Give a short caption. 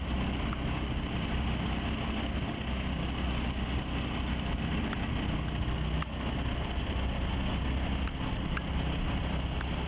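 Bawad 113 outboard mud motor running steadily at a constant speed, with a few faint ticks.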